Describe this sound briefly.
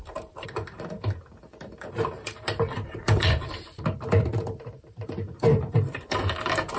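Hand wire stripper working on electrical wires: rustling and scraping of wire and insulation.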